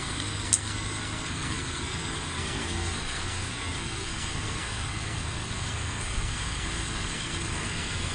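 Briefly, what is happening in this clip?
Volvo B10BLE bus's rear-mounted six-cylinder diesel engine running while the bus drives, heard from inside the passenger saloon. The engine note rises and falls a few times as it pulls and eases off, under a steady hum of road and cabin noise.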